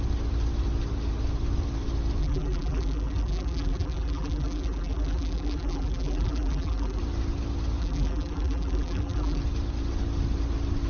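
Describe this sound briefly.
New Holland combine harvester's diesel engine running at a steady speed with a constant low rumble and hum, driving the unloading auger that empties harvested rice into a lorry.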